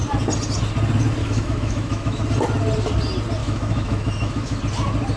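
An engine idling steadily close by, a low, fast-pulsing rumble, with one sharp tap a little before the middle.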